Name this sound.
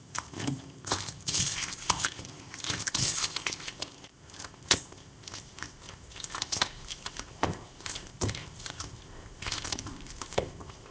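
slime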